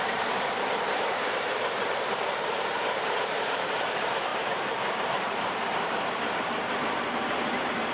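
Class 45 diesel-electric locomotive 45133, with its Sulzer twin-bank 12-cylinder diesel engine, running steadily as it rolls slowly past along a platform, a dense, unbroken mechanical sound.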